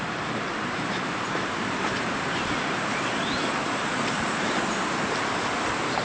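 Insects, crickets or cicadas, giving a steady high-pitched buzz over an even background hiss.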